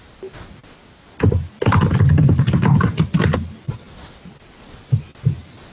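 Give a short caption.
Fast typing on a computer keyboard close to an open microphone.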